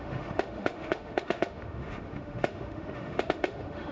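A marching drum beating a cadence for troops on parade: sharp, separate strikes in quick groups of two or three.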